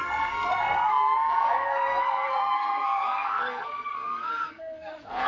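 Crowd of many voices cheering and shouting together, with calls sweeping upward just before five seconds in. After a brief lull the voices swell up together again.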